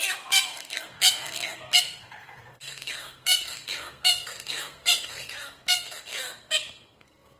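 Monk parakeet squawking: a rapid run of short, harsh calls, about two a second, that stops about six and a half seconds in.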